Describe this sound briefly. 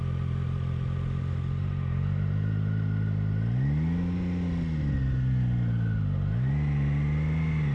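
Triumph Daytona 660's three-cylinder engine heard from the rider's seat while riding.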